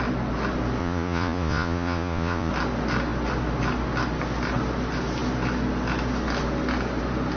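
Computer mouse scroll wheel clicking, a few light clicks a second, over a steady low hum.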